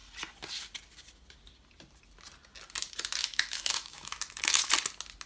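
A trading-card booster pack's wrapper being torn open and crinkled, loudest about two thirds of the way in. Soft clicks of cards being handled come before it.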